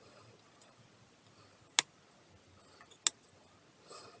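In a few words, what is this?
plastic clip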